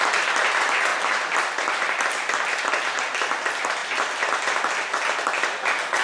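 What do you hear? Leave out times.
Audience applauding: many hands clapping together, loud and steady.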